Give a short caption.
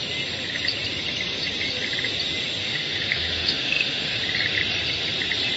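A dusk chorus of crickets and other insects.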